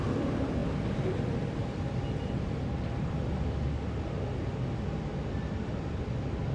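Steady room noise of a large, crowded prayer hall with no voices: an even low hiss with a faint steady tone underneath.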